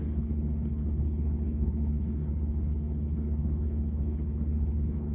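Steady low machine hum, a drone of several even low tones that holds level without change.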